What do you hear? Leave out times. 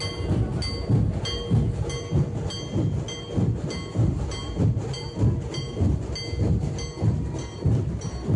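Procession drum band playing a steady, fast rhythm.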